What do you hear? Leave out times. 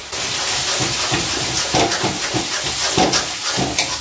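Blended shallot, garlic and dried-shrimp paste sizzling in oil in a wok, a steady hiss.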